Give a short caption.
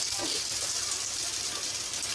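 Potato patties shallow-frying in oil in a frying pan, a steady sizzle, with a spatula scraping and clicking against the pan as the patties are turned over.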